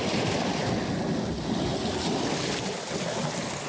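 Sea water surging and washing over shoreline rocks, with wind noise on the microphone.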